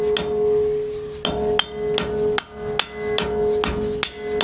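A hammer tapping a dust cap onto the front wheel hub of a 2006 Toyota Tacoma, about a dozen sharp blows a little under half a second apart. A steady metallic ringing carries on between the blows.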